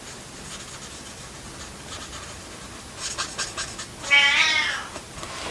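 A domestic cat meows once, a single short call about four seconds in. A few faint light clicks come just before it, after a quiet stretch.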